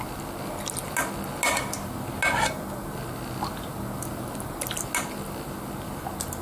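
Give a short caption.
A metal spoon clinking against a saucepan and a ceramic bowl while miso soup with mochi is spooned out: a handful of short, sharp clinks.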